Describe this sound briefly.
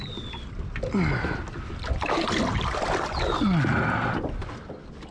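Water slapping and splashing against the hull of a small aluminum fishing boat, with knocks of handling in the boat.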